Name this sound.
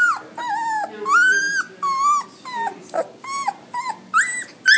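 puppy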